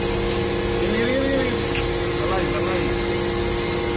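Iron chip briquetting press running, its motor and hydraulic pump making a steady hum of several constant tones over a low rumble, with a faint voice in the background.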